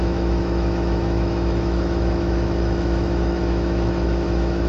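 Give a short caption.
Steady electrical hum made of several fixed tones, over a constant faint hiss.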